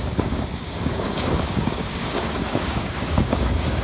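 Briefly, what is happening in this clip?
1998 Chevy Silverado pickup backing slowly through packed snow and ice.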